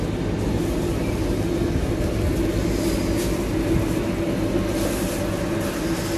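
Steady low hum and rumble of a supermarket's background noise, with a faint steady tone held throughout.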